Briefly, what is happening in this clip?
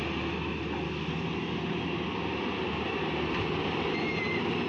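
Hyundai wheeled excavator's diesel engine running steadily under load while it digs soil and swings a full bucket, with a steady hiss over the engine note.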